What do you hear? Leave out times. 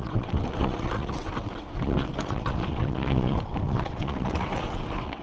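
Mountain bike descending a dirt and gravel singletrack: tyres running over the rough ground, the frame and parts rattling with frequent knocks over bumps, and wind rushing over the microphone.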